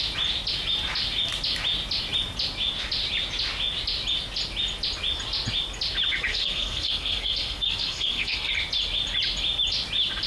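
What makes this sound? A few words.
bird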